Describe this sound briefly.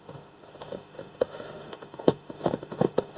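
A blade being drawn carefully along a cardboard shipping box to cut it open: faint scratching and scraping on the tape and cardboard.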